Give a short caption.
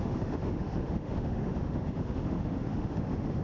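Steady wind rush on the microphone of a camera mounted outside a moving passenger train, over the train's low running and rolling noise on the rails.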